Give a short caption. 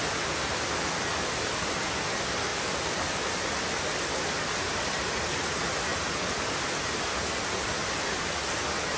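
Heavy rain falling in a steady, even hiss, with no single drops, thunder or other sounds standing out.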